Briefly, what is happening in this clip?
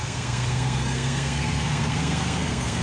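Scania K340EB coach's diesel engine heard from inside the passenger cabin, with road noise.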